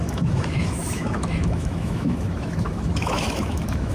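Small boat at sea: a steady low hum with wind and water noise, and two short knocks about two seconds apart.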